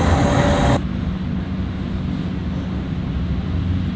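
Military Humvee's V8 diesel engine running with a steady low hum, heard from inside the cab. A broad rushing noise over it stops abruptly about a second in, leaving the engine hum alone.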